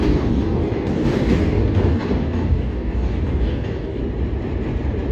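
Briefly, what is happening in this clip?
New York City subway train of R160 cars on an elevated line, its wheels clicking rapidly over the rail joints. It fades steadily as it draws away.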